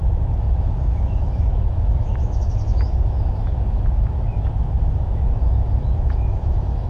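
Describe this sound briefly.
Steady low outdoor rumble.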